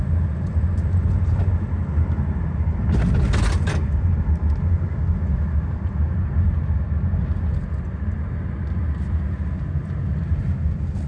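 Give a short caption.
A car's cabin with a steady low road rumble, broken by three short jolts as the car crosses speed bumps, the later two each a quick double thump.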